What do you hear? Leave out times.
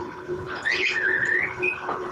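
Patagonian conures making short, scratchy calls.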